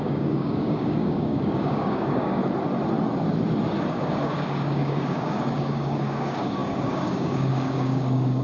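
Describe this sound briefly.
ATR 72 twin turboprop engines at takeoff power, a steady propeller drone that grows louder as the aircraft rolls down the runway and lifts off.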